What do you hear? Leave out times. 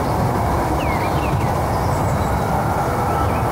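Small birds chirping now and then over steady outdoor noise.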